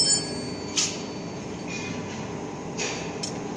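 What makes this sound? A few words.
power tool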